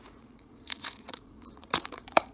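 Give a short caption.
Clear plastic shrink wrap being torn and peeled off a small cardboard Apple Pencil box by hand, crackling in short sharp crinkles.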